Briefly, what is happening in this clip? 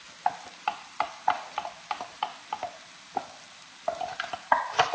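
Wooden spoon clicking and scraping against a frying pan and a glass container as minced garlic is tipped into the pan and stirred in, over a faint sizzle from the pan. There are clusters of quick taps.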